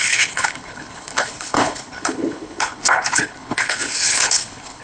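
Trading cards handled by hand, a light tap or click every second or so and short swishes of card sliding over card, the longest a little before four seconds in.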